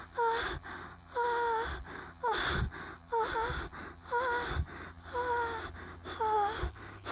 Sound effects > Human sounds and actions
Using a new toy with my vibrator
Trying out a new "monster" dildo I got, 5/5 stars! Sorry about the vibrator noise.